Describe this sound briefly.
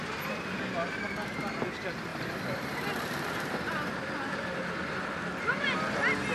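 Engines of vintage fire engines and a double-decker bus running as they drive slowly past, with people chattering around them.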